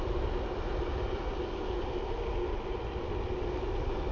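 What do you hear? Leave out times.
Steady rumble of wind on the microphone and tyres rolling while riding a bicycle.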